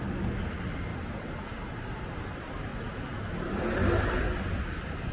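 Steady city street traffic, with one vehicle passing close by that swells to its loudest about four seconds in and then fades.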